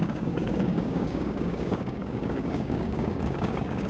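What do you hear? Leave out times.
Wheels of a rolling bag running over a rough, exposed-aggregate concrete sidewalk: a steady, grainy rattle.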